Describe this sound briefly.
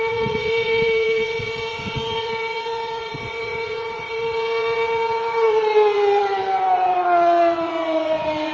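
Sentry Defender rotating outdoor warning siren sounding a steady tone, its loudness swelling and fading as the horn turns.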